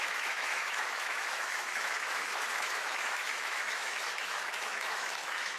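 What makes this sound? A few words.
applause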